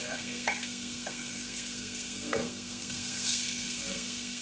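Finely chopped garlic sizzling softly in a little oil in a frying pan, with a few light taps and scrapes of a wooden spatula stirring it.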